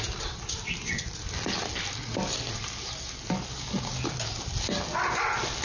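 Wooden spatula stirring thick, warm jaggery syrup mixed with mustard oil in a metal karahi, knocking sharply against the pan several times, with a brief scrape near the end.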